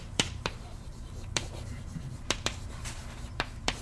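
Chalk writing on a blackboard: a series of faint, sharp, irregular clicks as the chalk taps and strokes out a line of text.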